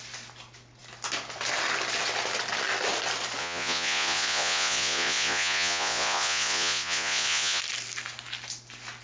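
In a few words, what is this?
paper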